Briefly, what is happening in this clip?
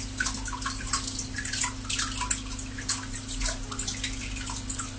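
Steady low hum and high hiss with faint, irregular small clicks and ticks scattered throughout.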